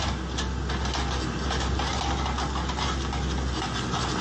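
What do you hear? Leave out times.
Backhoe loader engine running steadily under load while it pushes over a tree, with repeated cracking and snapping as the trunk and roots give way.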